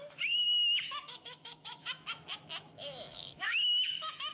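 High-pitched laughter, a long squeal followed by a quick run of short ha-ha-ha bursts, heard twice.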